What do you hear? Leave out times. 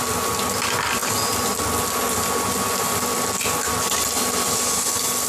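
Induction cooktop buzzing steadily with a high electrical hum, while eggs are cracked one by one against a pan.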